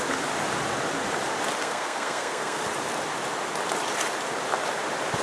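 Steady rushing of water from a stream below, an even hiss, with a few faint clicks.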